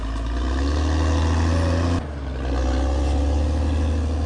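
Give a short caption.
Caterpillar D6R XL bulldozer's diesel engine working.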